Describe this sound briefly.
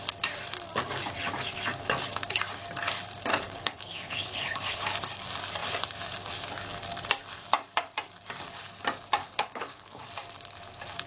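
Metal spoon scraping and clinking against a steel frying pan while beaten eggs scramble and sizzle in hot oil.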